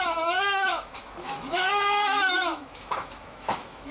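A goat bleating twice, each call about a second long and wavering in pitch, with a third call starting right at the end.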